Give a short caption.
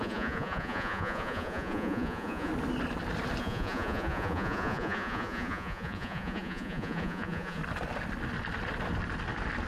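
Merida eOne-Sixty 800 electric mountain bike rolling fast down a dirt and gravel trail: a steady noise of the tyres on loose gravel, with frequent clicks and knocks as the bike rattles over bumps.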